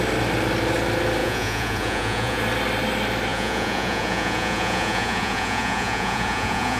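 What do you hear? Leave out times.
Self-propelled crop sprayer's diesel engine running steadily at a distance as it drives across the field spraying.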